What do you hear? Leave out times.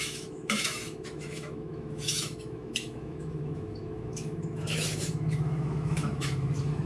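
Steel spoon clinking and scraping against a steel thali plate as rice and curry are scooped up, in sharp irregular clicks. A steady low hum runs underneath.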